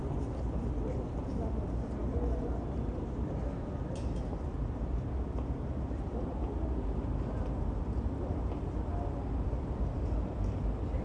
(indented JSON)
{
  "title": "Anderlecht, Belgium - Verheydenstr walk4 Cars at the corner with Sylvain Denayer str",
  "date": "2016-10-15 15:24:00",
  "description": "To this point Verheydenstr has been a one way street. Here traffic can move in both directions. There are more cars and it is a louder spot.",
  "latitude": "50.85",
  "longitude": "4.32",
  "altitude": "39",
  "timezone": "Europe/Brussels"
}